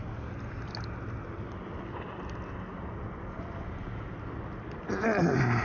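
Steady outdoor background noise with a few faint ticks, then about five seconds in a man's short, loud, wordless grunt of effort as he works to free a hook from a stingray.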